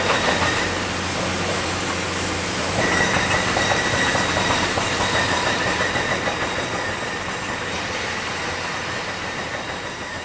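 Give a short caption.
A train passing, its wheels clattering rapidly over the rails.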